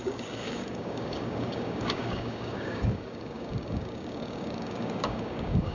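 Steady rushing noise, with a few sharp clicks from a spinning reel being handled.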